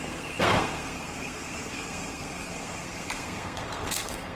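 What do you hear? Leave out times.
Small electric motors and propellers of a homemade mini RC flying box whining steadily.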